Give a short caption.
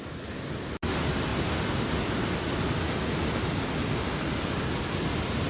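Flood-swollen, muddy mountain stream rushing over boulders: a steady, dense roar of torrential water.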